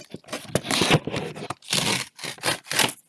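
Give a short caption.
Trading-card boxes and their wrapping being handled and opened close to the microphone: irregular scraping, crinkling and rustling of cardboard and plastic.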